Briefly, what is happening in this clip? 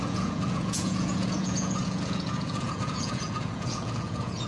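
A diesel-electric locomotive's engine running steadily.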